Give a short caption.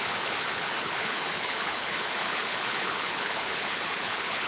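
Waterfall on Lynn Creek pouring into a plunge pool: a steady, even rush of falling water.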